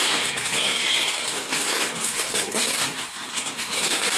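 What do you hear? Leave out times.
Black plastic bag crinkling and rustling against a cardboard box as a wrapped crossbow is pulled out and unwrapped by hand, with many short sharp crackles.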